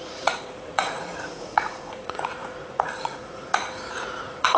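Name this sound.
spoon and bowl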